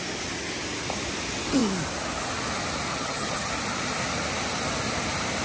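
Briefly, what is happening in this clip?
Waterfall water rushing steadily.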